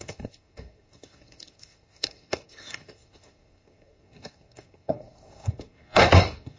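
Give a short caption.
Basketball trading cards being handled and slid into clear plastic sleeves: scattered soft clicks and rustles of card and plastic.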